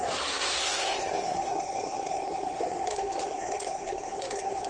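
Plastic 0.25 g airsoft BBs being loaded into an RC tank's airsoft unit. There is a brief rush of handling noise near the start, then a few light clicks a couple of seconds later, over a steady hum.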